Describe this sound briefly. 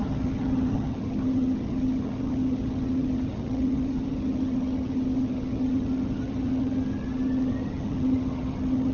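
Cabin of a Siemens S200 light rail car in motion: a steady low hum throughout.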